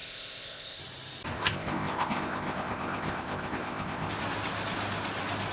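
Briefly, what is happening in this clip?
Double-wire chain link fence machine running.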